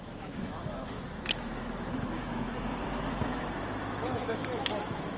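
A football being struck during futnet play on a hard outdoor court: one sharp thud about a second in and two more close together near the end. Under them run a steady low rumble and faint distant voices.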